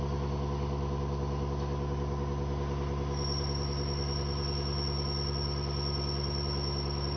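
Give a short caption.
2005 Cincinnati V5-3000 CNC mill cutting into a metal plate: a loud, steady machining hum.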